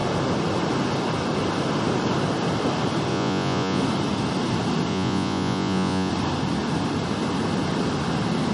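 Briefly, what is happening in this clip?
Fast-flowing river rushing over rocks and small cascades in white water, a steady roar with no change.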